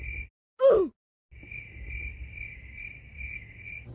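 Crickets chirping: a steady high trill, heard briefly at the start and again from about one and a half seconds in. About a second in, a short sound slides down in pitch.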